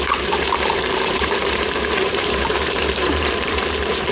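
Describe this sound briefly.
Adobo sauce with broccoli simmering and sizzling in an Instant Pot's stainless steel inner pot on the sauté setting.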